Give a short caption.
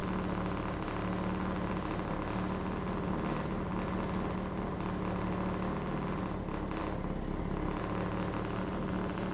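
Classic Mini A-series inline four-cylinder race engine, fed by twin 1.5-inch SU HS4 carburettors, running at a steady speed on an engine test stand.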